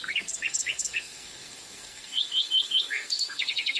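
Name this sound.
songbird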